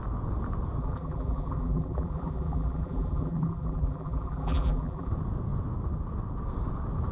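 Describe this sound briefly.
Mountain bike riding fast down a dirt track, heard from a helmet-mounted microphone: a steady rush of wind buffeting the mic over the rumble of knobby tyres on dirt.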